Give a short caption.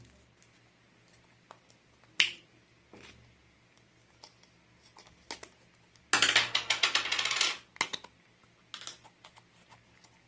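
Slime and its small plastic containers being handled: scattered sharp clicks and taps, and crackling, popping bursts from slime being squeezed and stretched.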